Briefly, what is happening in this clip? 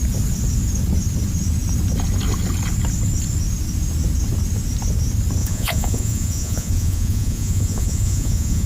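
Night insects trilling steadily, high-pitched with a fast pulse, over a steady low rumble.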